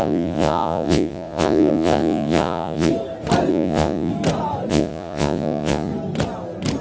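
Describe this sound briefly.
A crowd of men chanting together while beating their chests in matam.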